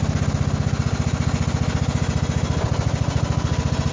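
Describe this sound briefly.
Briggs & Stratton 14.5 hp Intek single-cylinder engine on a riding mower running steadily, warming up after a cold start.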